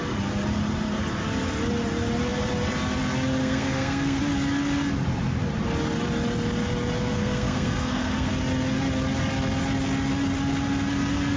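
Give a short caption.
Race car engine heard from inside the cabin on a wet circuit.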